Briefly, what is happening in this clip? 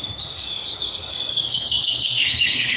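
A bird singing.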